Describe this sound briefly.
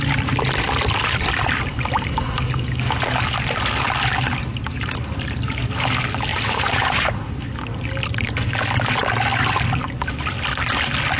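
A water-soaked sand-cement chunk being crumbled by hand over a tub of water: gritty crunching and crackling of the breaking sand, with wet sand and water trickling and dribbling from the fingers into the water, in recurring louder surges.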